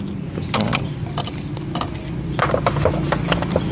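Cardboard packaging and accessories being handled in a phone-tablet box insert: a handful of light taps and knocks, the sharpest about two and a half and three seconds in, over a steady low hum.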